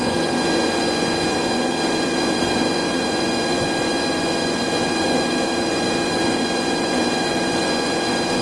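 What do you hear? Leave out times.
Steady drone of a Cessna 172's piston engine and propeller in flight, heard from inside the cabin as a constant hum.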